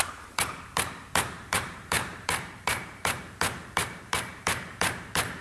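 Hammer striking a seal driver in steady, evenly spaced blows, about two and a half a second, each a sharp metallic knock with a short ring. The blows are driving a new output seal into a BMW xDrive front differential, the driver setting the seal's depth.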